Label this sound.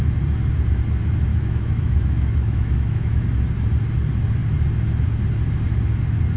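airliner cabin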